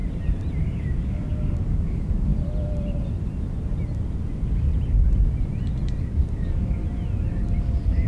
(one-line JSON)
{"title": "sheeps in cimice valey", "date": "2011-05-03 11:51:00", "description": "sounds of grazing sheeps in the nature reservation in Cimice", "latitude": "50.14", "longitude": "14.42", "altitude": "282", "timezone": "Europe/Prague"}